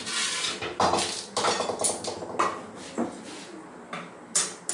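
Metal kitchenware clattering: a stainless steel kadai and utensils being handled and set down on a gas stove's grate, a string of sharp clanks with the loudest about four and a half seconds in.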